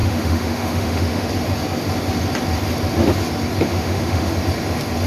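Steady low electric hum of a running room appliance, with a couple of faint taps as a cardboard box is handled a little past halfway.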